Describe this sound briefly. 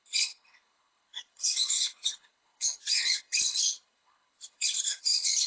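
A pair of peach-faced lovebirds chattering while mating.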